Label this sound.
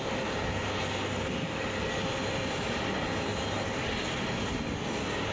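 jet engine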